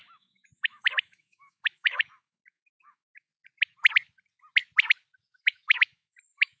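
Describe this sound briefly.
Quail calling over and over.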